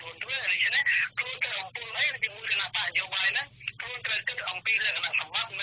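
Speech only: continuous Khmer talk from a radio news broadcast, sounding thin and narrow like telephone audio.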